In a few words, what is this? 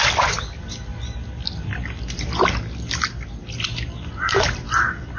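fish splashing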